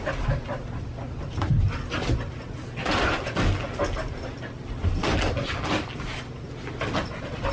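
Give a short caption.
A dog panting hard in irregular breaths during rough play, a few of them louder.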